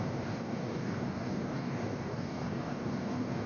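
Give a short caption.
Electric motor and propeller of a ParkZone Spitfire RC model plane running steadily in flight, heard up close from the cockpit, a droning hum that drifts slightly in pitch over a constant rush of air noise.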